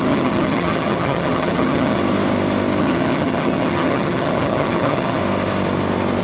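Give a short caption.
KTM 350 EXC single-cylinder dirt bike engine running at steady cruising revs while riding a gravel road.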